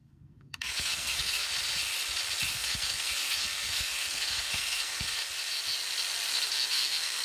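Angle grinder switched on about half a second in and running steadily, its disc grinding the burr off the freshly cut end of a small screw fastener.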